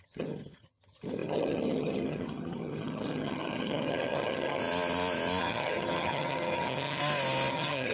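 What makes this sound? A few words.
chainsaw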